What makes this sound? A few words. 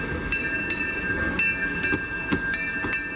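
locomotive bell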